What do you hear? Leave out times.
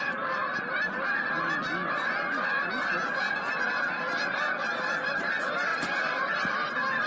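A flock of Canada geese honking in flight, many short calls overlapping.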